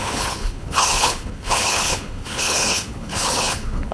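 Aerosol can of Würth brake cleaner sprayed in about six short hissing bursts, each about half a second long, with brief pauses between them.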